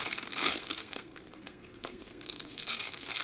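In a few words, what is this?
foil wrapper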